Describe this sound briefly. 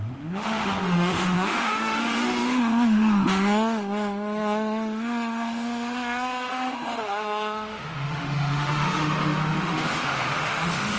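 Rally cars passing at speed, one after another in about four swells, engines revving hard with the pitch rising and falling through gear changes.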